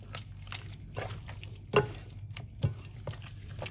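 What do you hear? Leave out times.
Raw goat meat being worked by hand with spice paste and oil in a glass dish: irregular wet squishing and small clicks of meat and bone against the glass, with no steady rhythm.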